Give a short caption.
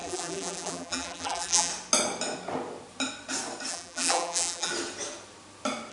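Painting tools being handled on an oil painter's worktable: irregular clinks and taps of brushes, palette knife and jars being picked up and set down.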